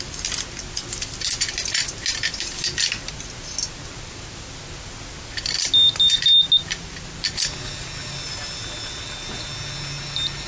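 Conair Curl Secret automatic hair curler being handled: a quick run of light plastic clicks and rattles as it is lifted and clamped onto a lock of hair, then a short steady beep about five and a half seconds in, the curler's signal during its timed curl, followed by a faint high whine.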